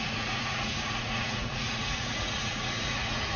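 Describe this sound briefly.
Oxy-fuel cutting torch blowing its oxygen jet through the steel of a loader bucket.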